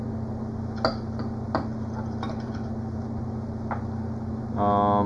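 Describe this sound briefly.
Steady low background hum.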